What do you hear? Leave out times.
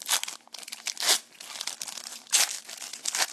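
Foil trading-card pack being handled and torn open: bursts of crinkling and tearing foil wrapper, in several rustling bouts with short pauses between.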